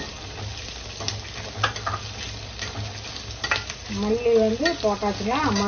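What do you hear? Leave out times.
Red onion, garlic and dried red chillies sizzling as they fry in oil in a stainless steel pan, with coriander seeds tipped in and a metal slotted spoon stirring and clicking against the pan.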